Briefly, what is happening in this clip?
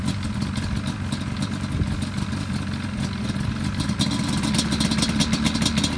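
Yamaha Banshee 350's parallel-twin two-stroke engine, breathing through Toomey dual exhausts and pod filters, idling with a fast, rattly pulse while it warms up after a cold start.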